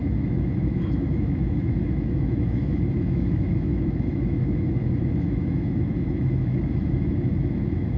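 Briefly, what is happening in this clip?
Steady cabin drone of a Boeing 737-900ER heard from inside the passenger cabin: a low, even rumble of engines and airflow with a thin, steady whine above it.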